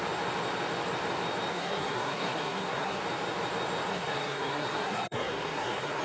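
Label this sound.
engine room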